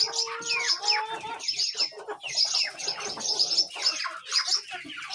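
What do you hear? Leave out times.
A flock of chickens clucking and calling, with many short high chirps throughout.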